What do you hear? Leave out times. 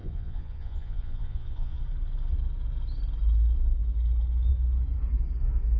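Car creeping through congested street traffic, heard from inside the cabin: a steady low rumble of engine and road noise.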